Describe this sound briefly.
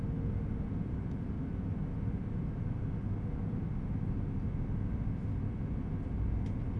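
Running noise of an E2 series Shinkansen heard inside the passenger car: a steady low rumble of the wheels and track, with a faint steady hum of the traction motors.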